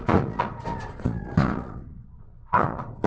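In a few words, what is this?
handling noise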